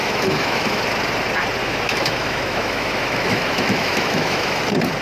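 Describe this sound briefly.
A Ford's engine running steadily, heard from inside the cabin, with scattered knocks and thumps.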